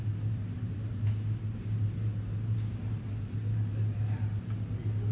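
A steady, low mechanical hum with a faint rumble under it, unbroken and unchanging throughout.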